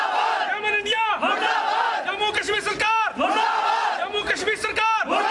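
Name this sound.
crowd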